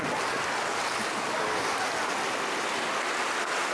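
Steady wash of small sea waves breaking on a rocky shore, mixed with wind on the microphone.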